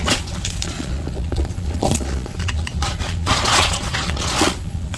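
Off-camera handling noises: scattered light clicks and one sharp tap about two seconds in, with a brief soft rustle a little later.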